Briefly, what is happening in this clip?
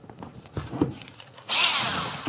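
Small cordless power screwdriver driving screws into a plastic kayak-seat frame. It runs in several short bursts of motor whine with pauses between.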